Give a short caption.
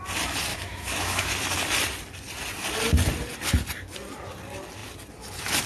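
Crumpled packing paper rustling and crinkling as hands unwrap a plant inside a cardboard box.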